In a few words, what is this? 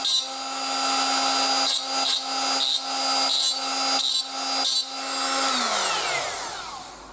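rotary grinder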